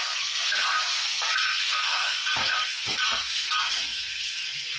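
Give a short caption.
A hot tarka of oil, fried onion, green chillies and whole spices sizzling as it is poured from a frying pan into a pot of potato and papaya curry.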